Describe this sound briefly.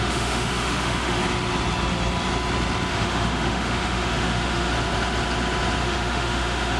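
Caterpillar C7 inline-six diesel engine of a Chevrolet C7500 bucket truck idling steadily.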